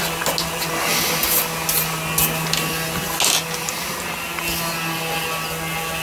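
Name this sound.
motor hum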